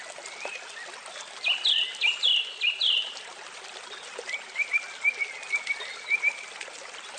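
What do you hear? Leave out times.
Shallow river rushing over rocks in a steady stream.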